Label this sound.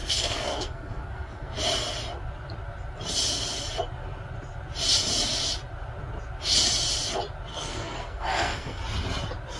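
breathing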